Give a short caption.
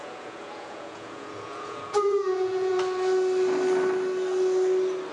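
Bansuri (bamboo transverse flute) playing long held single notes into a microphone during a sound check.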